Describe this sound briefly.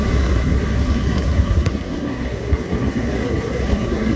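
Motorbike engine running at a steady cruise with road and wind noise.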